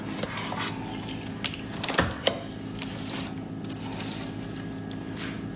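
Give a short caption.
Metal loaf pan handled and set down on a woven bamboo tray: a few sharp knocks and clatters.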